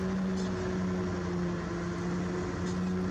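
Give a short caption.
Heavy diesel engine of the bulldozer or the self-loader truck running steadily at constant speed, with a strong even hum. Short high chirps or squeaks come and go over it.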